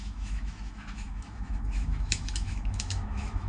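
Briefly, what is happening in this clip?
Hands working with small brake-caliper parts and seal-kit packaging: scattered light clicks, taps and rustles over a steady low hum.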